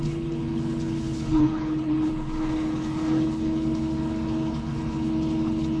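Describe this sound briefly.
Cat 310 excavator's diesel engine running steadily under hydraulic load while it works a grapple, with a few short knocks and cracks on top.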